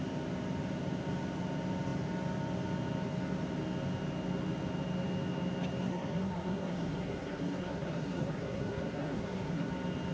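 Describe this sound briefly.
Plastic pelletizing line running: electric drive motors and the extruder working together in a steady, unchanging hum, with a strong low drone and several steady higher tones over it.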